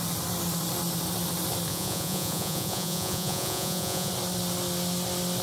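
Drag-racing car engines held at steady high revs on the start line, loud and unbroken. A second, higher steady engine tone joins about two and a half seconds in.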